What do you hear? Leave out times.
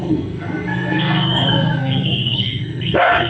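A dog barking in short single barks.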